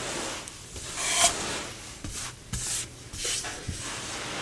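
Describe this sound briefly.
Brittle, fragile cornstarch crunchies being crushed and crumbled, a string of gritty, crunchy bursts.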